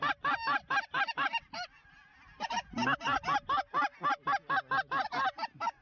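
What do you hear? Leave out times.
Geese calling.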